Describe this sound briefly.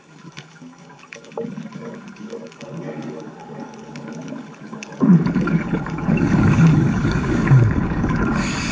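Scuba regulator breathing heard underwater.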